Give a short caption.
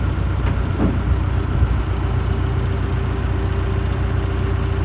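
John Deere 310K backhoe loader's diesel engine running steadily at low speed as the machine is driven and its loader arms lift, with several sharp knocks and a few brief clanking bursts.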